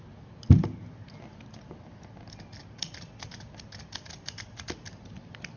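Hard plastic clicking and snapping as a toy robot's claw arm is worked open and shut, with one loud knock about half a second in and a sharp click near the end.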